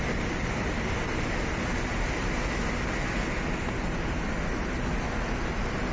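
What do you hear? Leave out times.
Steady, loud road noise of a vehicle driving through a road tunnel, heard from inside the cab: engine and tyre noise with a deep low rumble, with a truck running just ahead.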